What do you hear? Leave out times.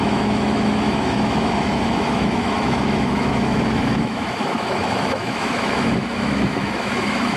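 BMW R1250GS boxer-twin engine running at low speed while the heavily loaded motorcycle rolls over loose gravel, with tyre noise on the stones and wind on the helmet microphone.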